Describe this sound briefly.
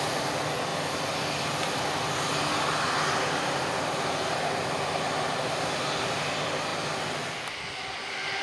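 Krone BiG X 1180 forage harvester chopping maize, with a New Holland tractor running alongside: a steady engine and machinery drone with a thin high whine.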